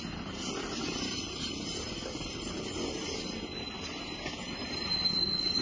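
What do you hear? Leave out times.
Pacer diesel railbus train passing close by at low speed.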